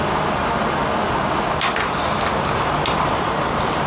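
Steady fan-like room hiss, with a few light clicks and taps in the middle from small craft items (drill bags, a pen) being handled on the table.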